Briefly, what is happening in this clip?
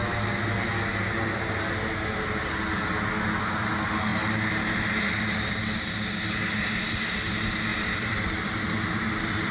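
Short SC.7 Skyvan's twin turboprop engines running as the plane rolls past.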